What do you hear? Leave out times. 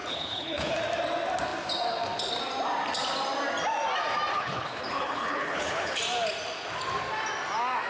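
A basketball game on a hardwood court in a large, echoing gym: a ball being dribbled and bounced, with shoes squeaking on the floor in short high squeals several times. Players and spectators are calling and chattering throughout.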